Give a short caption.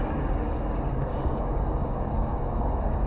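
A car driving on a road, heard from inside the cabin: a steady low rumble of engine and tyre noise.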